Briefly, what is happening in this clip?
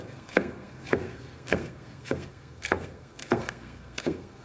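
Pestle pounding ginger and garlic in a mortar for a fresh paste.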